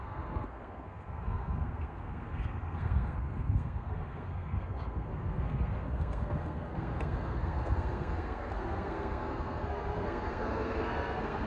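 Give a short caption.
Wind rumbling on a phone's microphone, with a pickup truck driving through the parking lot in the background.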